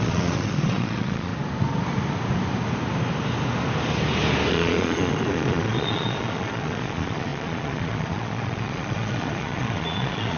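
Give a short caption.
Street traffic going by, with a few short horn toots and people talking in the background.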